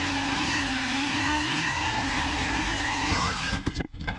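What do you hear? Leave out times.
Small indoor FPV quadcopter's motors and propellers whining steadily, the pitch wavering up and down with the throttle.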